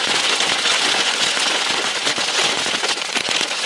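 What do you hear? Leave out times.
Hail pelting the roof and windshield of a car, heard from inside the cabin: a dense, steady clatter of small impacts.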